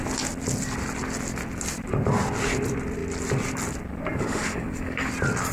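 Hands mixing and kneading a wet batter of sliced onions, flour, curd and water in a steel bowl: faint, soft squishing and rustling with occasional light taps.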